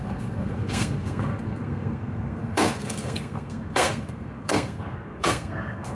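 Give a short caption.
Hatchet chopping firewood into kindling on a concrete floor: a series of sharp chops.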